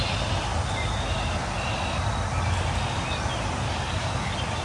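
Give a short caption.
Wind buffeting the microphone as a steady low rumble, with short, high bird chirps repeating here and there.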